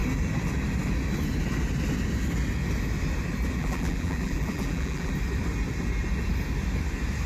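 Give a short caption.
Freight cars of a Canadian Pacific mixed freight train rolling past close by, making a steady low rumble and clatter of steel wheels on the rails.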